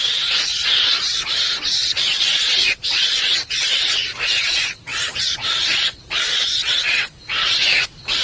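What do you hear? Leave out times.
Lure recording of garangan (Javan mongoose) calls.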